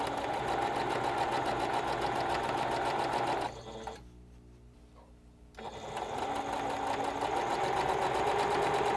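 Singer electric sewing machine stitching at speed in two runs of about four seconds each, with a short stop of about two seconds between them. It is sewing seams in small fabric squares fed through one pair after another.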